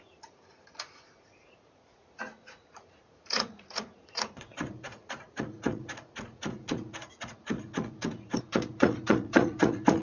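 Metal comb beater striking down through the warp threads of a hand-knotting carpet loom, packing in the weft. It makes a quick run of sharp taps, about four a second, that starts about three and a half seconds in and grows louder, after a few faint clicks.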